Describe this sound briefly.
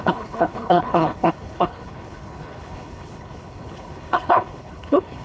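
Domestic chickens clucking.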